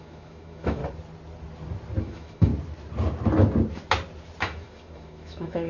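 Damp cotton rag rugs being pulled out of a front-loading washing machine drum: a series of knocks and thumps against the machine, the sharpest about two and a half and four seconds in, with fabric rustling over a low steady hum.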